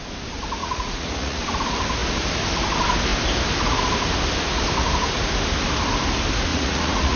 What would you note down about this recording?
Afternoon in the mountains, Rode NT4+Zoom H4n